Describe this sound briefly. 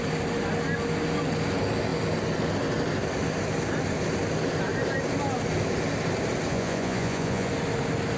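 Steady road and engine noise heard from inside a vehicle cruising on a highway.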